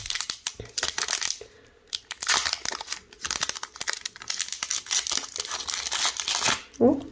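Foil wrapper of a Pokémon trading card booster pack crinkling and being torn open by hand: a run of crackly rips and rustles, with a short pause about two seconds in.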